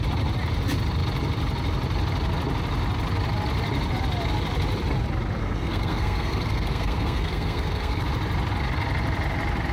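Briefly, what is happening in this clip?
Hydra mobile crane's diesel engine running steadily while it holds up the front of a loaded truck.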